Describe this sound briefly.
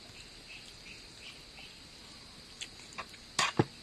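Scattered sharp clinks and knocks of dishes and tableware on a wooden table while someone eats by hand.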